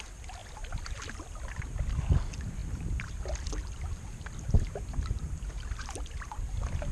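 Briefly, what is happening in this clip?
Kayak paddle strokes splashing and dripping in river water, with low rumbles of wind and handling on the microphone.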